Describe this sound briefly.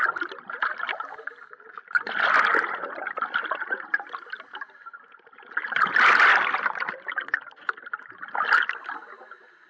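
Scuba diver breathing underwater through a regulator, heard from close by.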